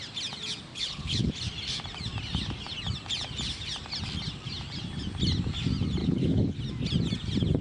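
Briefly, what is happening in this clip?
Many birds chirping and chattering at once in a dense, continuous chorus.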